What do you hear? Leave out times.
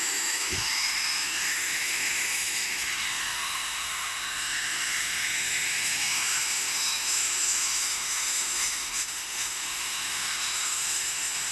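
Angle grinder cutting out a mortar joint between concrete blocks: a steady, loud grinding screech of the disc in the mortar.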